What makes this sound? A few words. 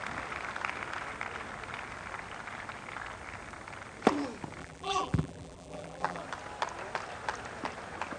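crowd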